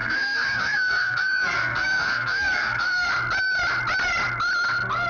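Beagle puppy screaming in pain, high shrill cries repeating about two to three a second without a break, as a needle is pushed into its head without anesthetic to drain fluid from a wound.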